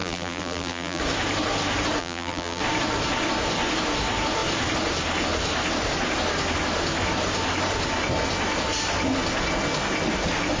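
A thermal computer-to-plate machine running: an even, steady hiss with a low hum underneath and a faint thin whine that comes and goes.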